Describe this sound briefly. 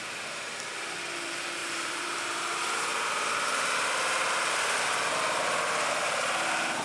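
Fendt 312 tractor's diesel engine running as the tractor drives past.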